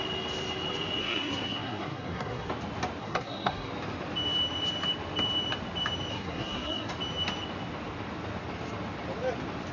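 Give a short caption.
Traffic noise from vehicles waiting in a queue.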